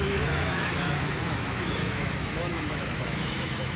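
Steady road-traffic rumble with indistinct voices in the background.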